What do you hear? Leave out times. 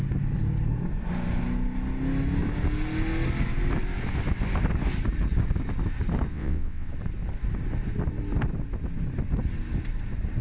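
Porsche Cayenne V8 with straight-piped exhaust and no muffler, heard from inside the cabin while driving.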